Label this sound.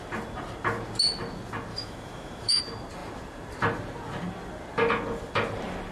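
metal tool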